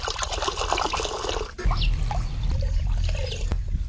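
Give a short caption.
Water being poured to soak dry chana dal in a clay pot.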